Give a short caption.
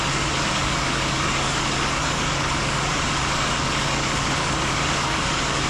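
Helicopter in flight: a loud, steady drone of engine and rotors, a strong low hum over an even hiss, unchanging throughout.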